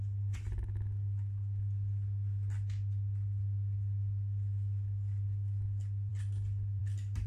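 Steady low hum throughout, with a few brief clicks and scrapes of a sharp blade trimming balsa wood stringers.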